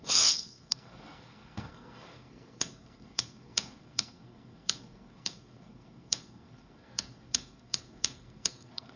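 A short spray hiss of contact cleaner into the volume control of a 1962 NEC NT-625 transistor radio. Then about a dozen sharp clicks, roughly two a second, as the control wheel is worked back and forth to clean it.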